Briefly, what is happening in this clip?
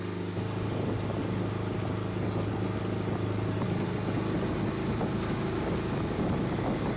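Small outboard motor driving a tour boat, running steadily at cruising throttle.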